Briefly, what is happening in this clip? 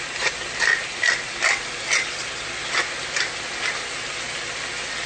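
Hand pepper mill grinding black pepper.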